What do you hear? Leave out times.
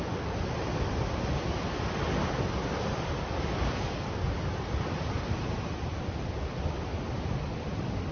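Ocean surf.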